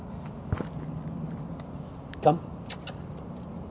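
A few sharp light clicks as a leashed border collie puppy gets up and walks, over a steady low background hum.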